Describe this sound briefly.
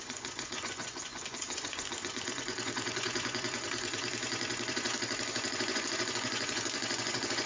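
Miniature live-steam engine fed by a small vertical boiler, started by flicking its flywheel by hand.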